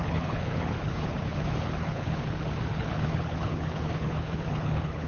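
1954 Ford NAA tractor's four-cylinder gasoline engine running steadily at low speed, an even, unchanging hum.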